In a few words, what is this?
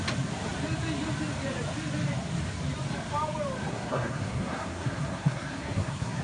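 band saw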